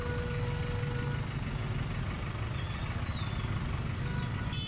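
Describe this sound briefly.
Busy street traffic: motor vehicle engines running close by.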